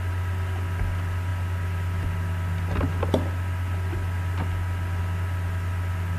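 Steady low electrical hum with hiss and a few faint steady higher tones, the background noise of the recording microphone; a couple of faint clicks about three seconds in.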